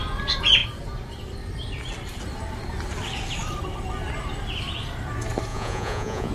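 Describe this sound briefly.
Birds chirping throughout.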